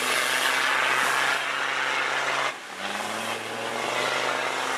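Off-road 4x4 engine revving hard under load as it ploughs through a muddy water pit, with water and mud splashing. The revs drop briefly a little under three seconds in, then build again.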